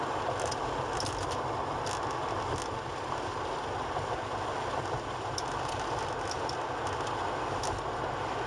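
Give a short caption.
Car driving on a cleared road, heard from inside: a steady hiss of tyre and engine noise with light clicks and rattles.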